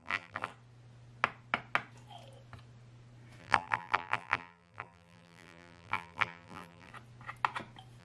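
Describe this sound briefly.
Wooden spoon tapping and scraping basil pesto out of a glass jar and into an ice cube tray, in quick runs of light knocks with pauses between. A steady low hum runs underneath.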